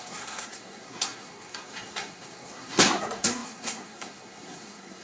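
A few knocks and clicks, with one louder thump about two and a half seconds in, over a steady faint hum.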